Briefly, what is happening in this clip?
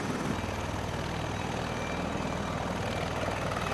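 Bell Boeing V-22 Osprey tiltrotor running on the ground, a heavy, steady rush of rotor and turbine noise.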